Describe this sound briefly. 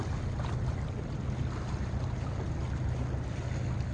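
Seaside ambience: a steady low hum under wind and sea noise.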